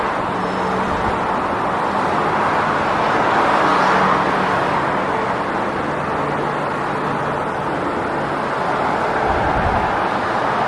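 City street traffic: a steady wash of vehicle and tyre noise with a low engine hum, swelling as vehicles pass, loudest about three and a half seconds in and again near the end.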